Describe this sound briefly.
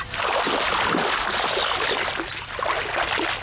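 Water splashing as a hooked largemouth bass thrashes at the surface.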